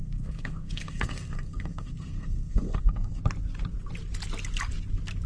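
A small fishing boat's engine runs steadily, with scattered splashes and drips of water as a wet longline is hauled in by hand.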